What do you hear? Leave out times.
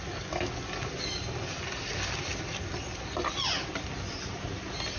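Whitefish frying in hot oil in a deep pot, a steady crackle with a few light clicks.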